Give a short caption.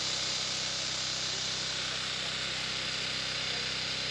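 Small engine-driven power unit running steadily, with a constant high whine over the engine noise.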